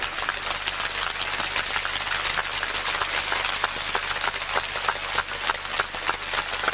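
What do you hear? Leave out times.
Large audience applauding.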